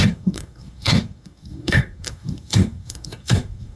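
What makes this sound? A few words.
slime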